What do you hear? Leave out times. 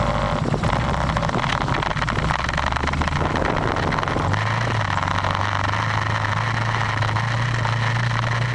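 Motor vehicle engine running steadily while driving along a dirt track.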